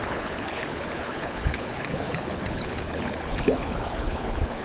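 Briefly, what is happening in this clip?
Steady outdoor noise of wind and water at the shoreline, with a thin high steady whine and a few faint scattered clicks.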